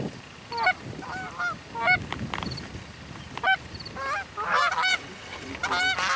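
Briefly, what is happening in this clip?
Canada goose honks and clucks: many short calls that rise and fall in pitch, some overlapping, as a flock comes in to decoys.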